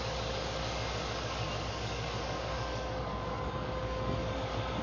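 Passenger train's steady hum and low rumble, with a faint constant whine, and a louder low thump at the very end.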